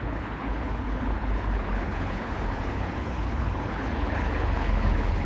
Hügelstraße, Dornbusch, Frankfurt am Main, Deutschland - Hügelstraße 115, Frankfurt/Main - traffic at night
Hügelstraße 115, Frankfurt/Main - traffic at night. Recorded from window. [I used the Hi-MD-recorder Sony MZ-NH900 with external microphone Beyerdynamic MCE 82]